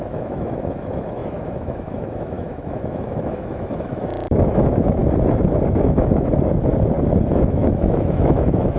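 Wind rushing over the microphone of a motorcycle in motion, a dense steady noise mixed with engine and road noise. It jumps suddenly louder about four seconds in and stays louder at highway speed.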